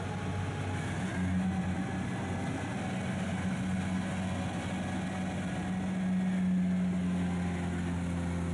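Kubota combine harvester's diesel engine running steadily under load as the tracked machine climbs a steep slope, a continuous low hum.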